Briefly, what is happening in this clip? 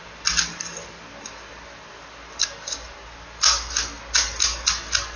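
YJ O2 Cube V2 plastic puzzle cube being turned by hand, its round faces clicking as they rotate. A few scattered clicks come first.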